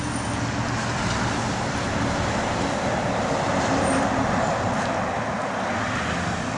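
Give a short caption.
Road traffic noise from a highway.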